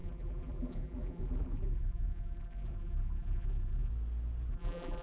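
Car driving on a road, heard from inside the cabin: a steady low rumble of road and engine noise, joined about four and a half seconds in by a louder rushing hiss.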